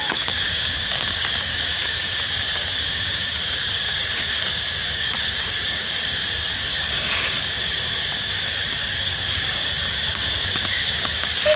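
Steady outdoor insect chorus, an even high hiss, with a few faint clicks and rustles and a short soft squeak near the end.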